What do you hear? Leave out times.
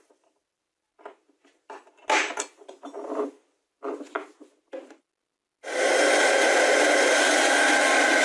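A drill press running and drilling a hole through a hex nut clamped in locking pliers.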